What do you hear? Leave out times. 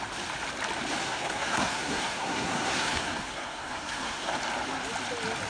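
Steady rush of a shallow river flowing and lapping around wading elephants.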